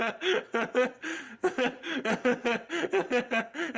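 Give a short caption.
A man laughing without a break, a fast run of short chuckles and snickers.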